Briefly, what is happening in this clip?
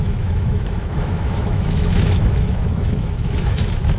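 Wind buffeting the microphone and the rumble of a gravel bike rolling over a rough, rocky trail, with frequent short knocks and rattles from the bike jolting over bumps.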